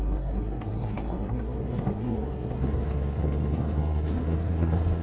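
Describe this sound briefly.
Inside a SOR C 9.5 diesel bus on the move: the engine and driveline run under load, their pitch rising and falling several times with the changing speed.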